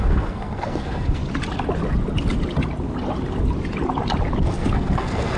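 Kayak paddle strokes: the blades dip and splash, and water drips and trickles in many small splashes, louder right at the start. A steady low rumble sits underneath.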